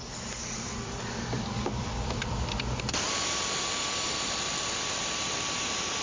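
Pneumatic air ratchet running to loosen the ignition coil bracket bolts: starting about two and a half seconds in, a loud steady air hiss with a thin constant whine. Before it, a few light clicks of handling the tool and parts.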